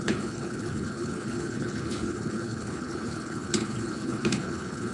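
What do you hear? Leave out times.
Meat broth boiling in a large enamel pot, a steady bubbling hiss, while a metal spoon skims the foam off its surface, with a dozen or so light, irregular clinks of the spoon.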